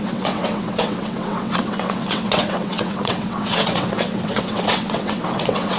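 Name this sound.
dog paws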